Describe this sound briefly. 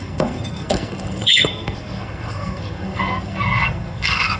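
Caged budgerigars chirping.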